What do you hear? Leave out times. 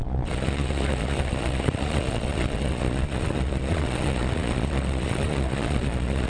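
Motorcycle engine running at a steady cruise with heavy wind rumble on the bike-mounted camera's microphone.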